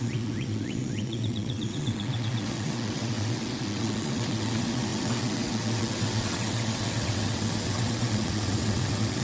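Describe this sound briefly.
A vehicle engine idling steadily with a low, even hum. Birds call over it.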